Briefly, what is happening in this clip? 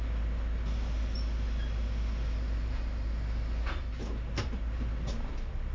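City bus running along a snowy road: a steady low engine-and-road rumble.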